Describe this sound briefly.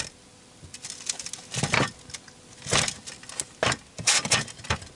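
Large kitchen knife cutting into a grilled fish and knocking on a wooden serving board.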